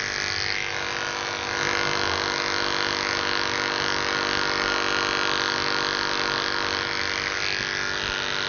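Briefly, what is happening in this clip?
A few clicks.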